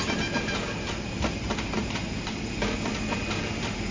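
Steady noise of a jet airliner on the ground, a running roar with a faint high whine over it.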